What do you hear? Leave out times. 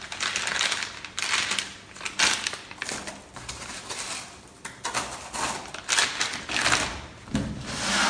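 Unpacking noises: cardboard box, foam packaging inserts and plastic-wrapped rack rails being handled, rustling and crinkling with many small knocks.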